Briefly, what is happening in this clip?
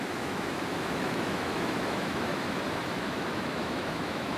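Waterfall pouring over a rock ledge: a steady, unbroken rush of falling water.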